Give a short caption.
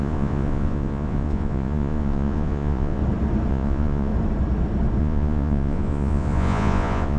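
Car driving on a wet road: a steady low rumble of road and engine noise, with three brief swells of tyre hiss, the last the longest.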